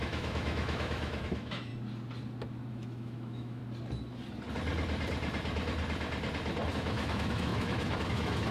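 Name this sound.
power drill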